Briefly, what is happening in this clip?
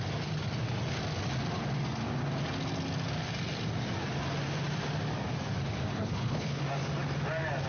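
Demolition derby car engines running steadily together, with voices shouting over them.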